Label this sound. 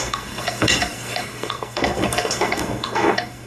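drum practice pad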